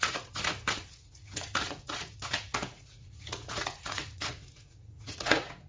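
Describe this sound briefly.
A deck of oracle cards shuffled by hand, the cards slapping and rustling against each other in quick repeated bursts.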